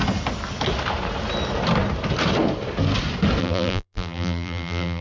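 A semi-trailer dragging its wheels over a concrete curb and through shrubs, heard as rough scraping and crunching with irregular knocks over the truck's running noise. The sound drops out for a moment about four seconds in.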